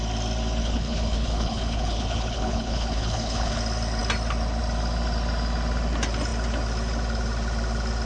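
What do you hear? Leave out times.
Branson compact tractor's diesel engine running steadily while it powers the BH100 backhoe's hydraulics through a dig cycle.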